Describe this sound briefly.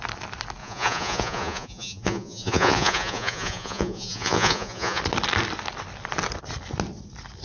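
Blocks of gym chalk crumbled and crushed between fingers close to a microphone.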